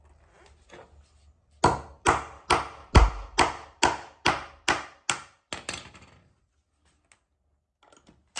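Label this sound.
hammer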